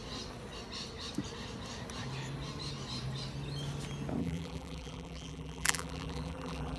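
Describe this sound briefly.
Honeybees buzzing faintly around an open hive while a frame is lowered back into the box with a metal frame grip.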